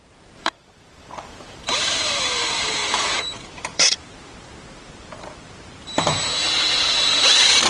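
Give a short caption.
Cordless drill with its clutch set light, driving screws in several short runs.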